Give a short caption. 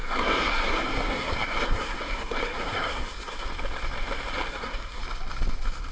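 Snowboard edges scraping and hissing over packed snow while riding downhill, with wind buffeting the microphone as a steady low rumble.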